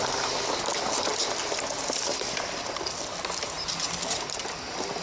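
Irregular crunches and ticks over a steady hiss: footsteps and off-road Segway tyres moving over dry dirt, twigs and litter on a trail.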